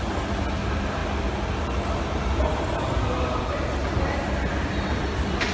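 Escalator running: a steady low mechanical rumble and hum under the ride down.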